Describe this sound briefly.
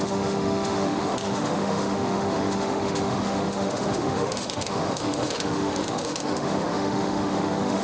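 Electric coconut-shell prying machine running with a steady hum while coconut halves are pressed against its spinning head, scraping as the shell is pried away from the meat, with scattered clicks.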